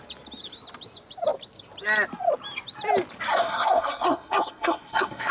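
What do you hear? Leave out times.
Domestic turkey poults peeping over and over in short, high, arched chirps. Among them come a turkey hen's short, sharp clucks as she is grabbed and held, a sign that she is agitated.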